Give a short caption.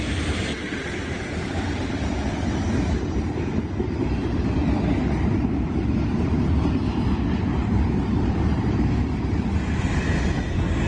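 Canadian National freight train rolling past a road crossing: a steady rumble and clatter of steel wheels on the rails, with high ringing tones coming and going above it.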